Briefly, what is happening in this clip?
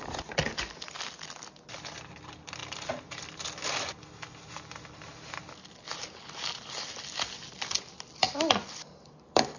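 Crinkling and rustling of something being handled, made up of many short irregular clicks and crackles.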